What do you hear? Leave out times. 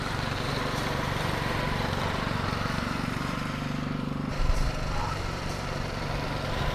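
Honda single-cylinder engine of an Allett Kensington 20H cylinder (reel) mower running steadily just after being started.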